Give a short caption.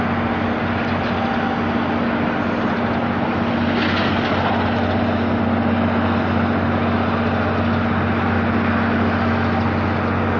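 Steady low drone of a ship's diesel engine with a faint higher hum.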